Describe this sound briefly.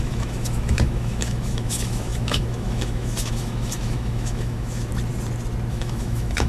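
A stack of baseball trading cards flipped through one at a time by hand, the card stock sliding and flicking in quick, irregular swishes.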